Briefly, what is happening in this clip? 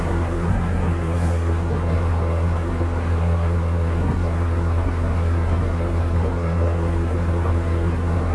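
Steady low droning hum of a running motor with a constant rushing noise.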